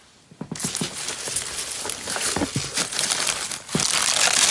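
Packing material crinkling and rustling as a hand rummages through a cardboard box. It starts about half a second in and gets louder near the end.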